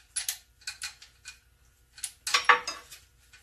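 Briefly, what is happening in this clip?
Steel wrench clicking and clinking against a nut and the metal bracket of a Sheldon lathe's belt drive as the nut is worked loose to slacken the drive belt. Irregular light metallic clicks.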